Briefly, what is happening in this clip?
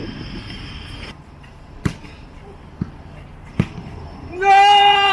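Sharp thuds of a football being struck.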